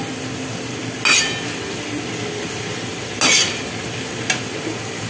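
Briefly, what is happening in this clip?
A flat metal spatula stirs chopped bottle gourd in a metal kadai, scraping and clinking against the pan at irregular moments.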